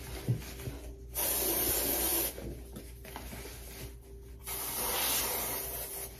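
Aerosol deodorant sprayed under the arms in two hissing bursts, one about a second in and a slightly longer one about four and a half seconds in.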